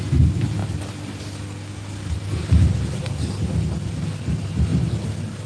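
Low rumbling and bumping handling noise on a microphone, with sharper thuds about half a second in and again about two and a half seconds in.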